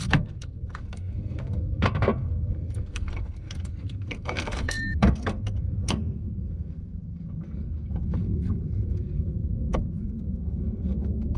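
Metal clinks and clatter from a two-jaw gear puller and the AC compressor pulley being handled. Sharp clicks come at irregular moments throughout, over a low steady rumble.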